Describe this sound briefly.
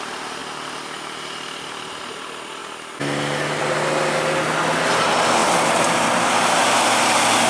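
Heavy truck diesel engines working uphill. A flatbed tow truck's engine fades as it pulls away up the grade.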